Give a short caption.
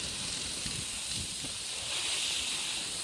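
Wind buffeting the microphone in irregular low gusts over a steady hiss of sea water rushing and breaking along the hull of a sailboat under way in rough seas.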